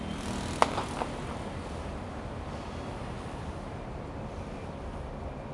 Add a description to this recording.
Traffic sound, The train runs through, Next to the tracks, Zoom H2n MS+XY